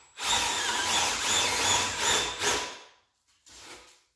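Milwaukee M18 brushless compact drill running a 3/4-inch spade bit in a hole in a wooden beam, its motor whine wavering, for about two and a half seconds until it stops about three seconds in. A few soft brushing sounds follow.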